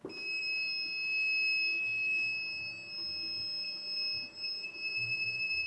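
A power inverter's low-voltage alarm sounds one continuous high-pitched tone, starting a moment after it is switched on. It is warning that the 12 V battery feeding it is not fully charged, at about 11 volts.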